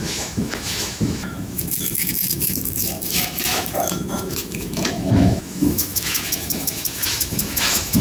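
A handheld spice grinder, most likely for black pepper, being twisted over the sandwich filling, giving a faint run of quick, even clicks several times a second in the second half. Earlier there is a brief patch of crisp crackling as dried herbs go on, and a single dull thump about halfway.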